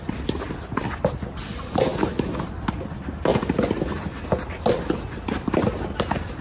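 Soft tennis rally: rubber balls struck by rackets and bouncing on the court, a string of sharp pops, the loudest about one and a half and four and a half seconds in.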